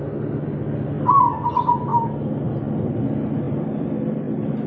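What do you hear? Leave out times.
Spotted dove (derkuku) calling again and again in the 'kuk 3' style: each phrase starts on a higher coo and runs into a string of quicker, lower coos.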